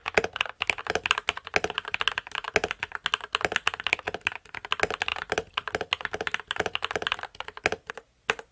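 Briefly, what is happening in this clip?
TM680 mechanical keyboard with factory-lubed Gateron Milky Yellow Pro linear switches on a steel plate, with PE foam, case foam and the tempest mod, being typed on fast and continuously.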